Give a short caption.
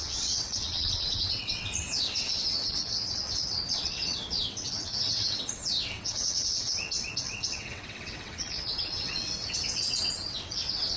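Goldfinch mule, a European goldfinch × canary hybrid, singing a long run of rapid twittering trills and warbled phrases with only brief pauses.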